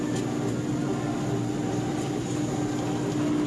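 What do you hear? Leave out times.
Diesel engine of a rice combine harvester running at a steady drone.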